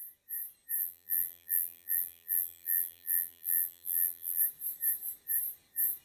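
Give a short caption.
Insect calling in the forest.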